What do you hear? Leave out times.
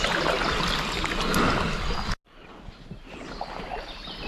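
Riverside ambience.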